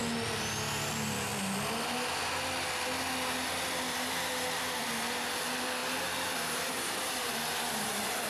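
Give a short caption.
Turbocharged diesel engine of a modified John Deere 7920 pulling tractor running flat out under load as it drags a weight-transfer sled, its pitch wavering slightly.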